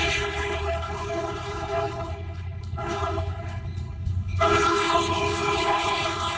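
Canadian National diesel locomotive sounding its multi-chime horn for a grade crossing, over the low rumble of the approaching train. One long blast fades out about two and a half seconds in, and a fresh, louder blast starts about four and a half seconds in.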